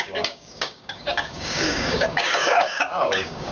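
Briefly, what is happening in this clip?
A man coughing in a series of short, sharp coughs and clearing his throat, with snatches of voice in between.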